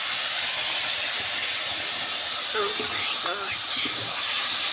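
Chicken frying in a hot iron wok as spice paste is poured in: a loud sizzle that starts suddenly and keeps on while a ladle stirs the meat.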